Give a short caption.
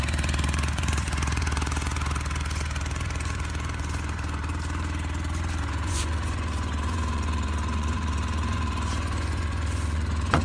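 Polaris RZR 800 side-by-side's twin-cylinder engine idling steadily, its engine freshly rebuilt by the factory.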